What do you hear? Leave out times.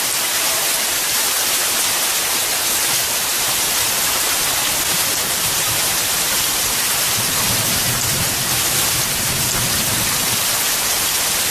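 Heavy rain falling steadily on forest foliage, a dense even hiss.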